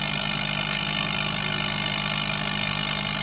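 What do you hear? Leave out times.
Small electric air pump humming steadily as it pushes air down a tube into slime, inflating it into a bubble.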